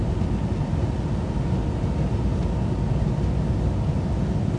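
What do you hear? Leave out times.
Steady road and engine noise heard inside a vehicle's cabin while driving on a highway: an even low rumble with a faint hum of steady tones.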